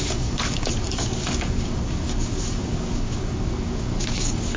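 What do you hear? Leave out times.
Tarot cards being handled by hand, slid and flicked through the deck: a string of short, irregular rustles and light clicks of card stock.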